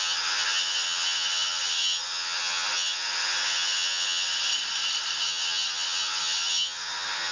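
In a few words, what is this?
angle grinder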